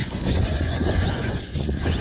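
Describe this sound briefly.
Arrma Outcast RC truck driving across grass, its Surpass Hobby 4076 2000 Kv brushless motor running on a 6S battery, with wind buffeting the microphone.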